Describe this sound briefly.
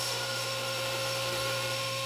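Table saw with a cross-cut blade running steadily at speed as a 3/4-inch pine board is crosscut to length on a miter fence.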